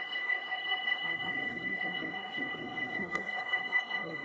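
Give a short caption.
Dutch level-crossing warning bells ringing rapidly and steadily while the barriers lower.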